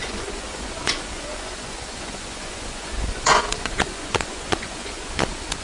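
Plastic spatula scraping butter off into a stainless steel mixing bowl and tapping against the rim of a plastic tub: a short scrape about three seconds in, then a quick run of sharp ticks.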